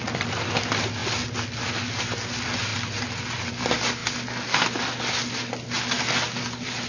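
Bubble wrap and packing wrap crinkling and rustling in irregular handfuls as a bottle is unwrapped by hand, over a faint steady low hum.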